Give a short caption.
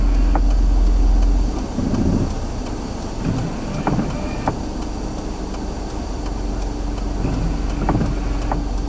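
A car's engine idling, heard from inside the cabin.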